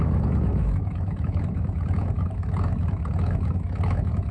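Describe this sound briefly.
Ford 302 small-block V8 running at a steady idle through its exhaust while it warms up from a cold start.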